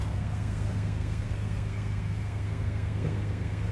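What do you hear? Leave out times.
A steady, low-pitched engine drone with a constant hiss over it, unchanging in level.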